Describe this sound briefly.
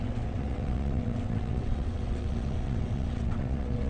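Liebherr 914 Compact wheeled excavator's diesel engine running at a steady speed, an even hum with no revving, with a few faint clicks over it.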